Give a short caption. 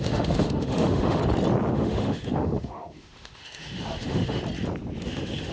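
Wind gusting across the microphone.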